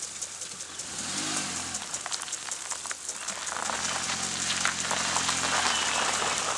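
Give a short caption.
Minivan engine running as the van creeps across grass, its pitch rising and falling in several short spells of throttle. Throughout, a steady hiss of sprinkler water spraying.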